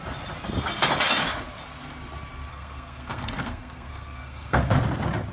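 Engine of a CNG-powered Ez-Pack Goliath rear-load garbage truck running steadily, with two loud bursts of clatter as trash carts are tipped and emptied into the hopper by hand: one about half a second in and another near the end.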